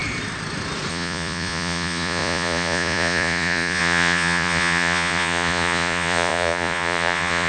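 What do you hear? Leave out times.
A 5-inch gauge live-steam model of a Great Western Railway Hall class locomotive running with riders aboard: the steady running noise of its steam exhaust and wheels on the track.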